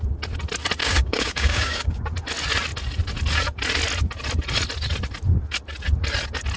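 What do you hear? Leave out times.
Shovel blade scraping and chopping into hard-packed snow: a steady run of rough scrapes broken by short pauses.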